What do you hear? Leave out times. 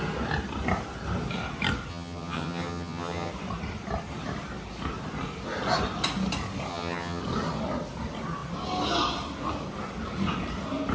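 A pen of young pigs grunting and calling, a steady jumble of short sounds.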